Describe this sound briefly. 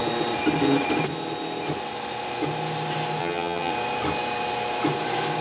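Wanhao Duplicator 4 3D printer at work. Its stepper motors whine in short steady tones that jump from pitch to pitch as the print head moves back and forth over a small part, over the steady hum of a cooling fan.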